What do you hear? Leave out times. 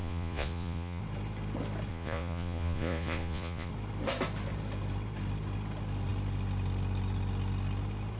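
Kubota U17-3 mini excavator's diesel engine running steadily while the arm works.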